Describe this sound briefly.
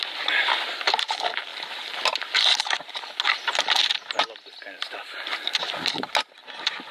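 Footsteps pushing through forest undergrowth, with twigs and dry branches crackling and snapping in a string of sharp clicks, and foliage rustling and brushing past the microphone.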